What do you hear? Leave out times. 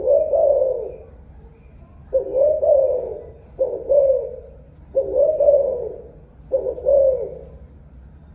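A caged spotted dove calling.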